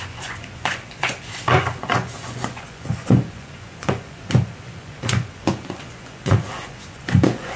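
Tarot deck being shuffled by hand: a run of soft, irregular card slaps and taps, about two a second, the loudest around one and a half and three seconds in.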